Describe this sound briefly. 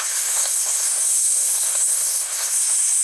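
Handheld power tool running on workpiece material with a steady whine and a high hiss, its pitch shifting with the load.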